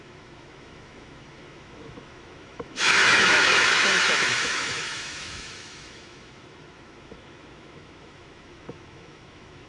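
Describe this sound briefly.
Pad audio from a Falcon 9 in its final countdown: a steady low hiss.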